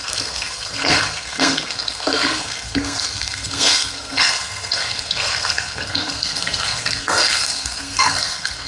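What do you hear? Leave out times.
Chicken pieces sizzling in sauce in a metal wok, with a metal spatula scraping and knocking against the pan at irregular intervals.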